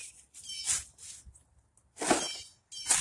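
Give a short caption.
A metal hand scoop scraping into dry yard soil and tipping it into a plastic plant pot.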